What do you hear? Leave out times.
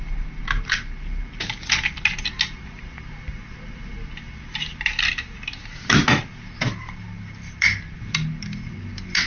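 Lego Duplo plastic bricks and toy train pieces clicking and knocking together as they are handled and snapped into place.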